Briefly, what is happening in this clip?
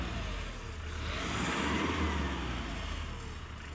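SNSC 3.5-ton diesel forklift's engine running as it is driven, revving up and down several times.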